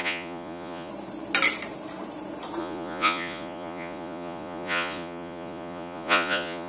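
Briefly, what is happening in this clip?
Metal ladle and cookware clinking and knocking against a pan of fish soup on the stove: a scatter of separate clinks.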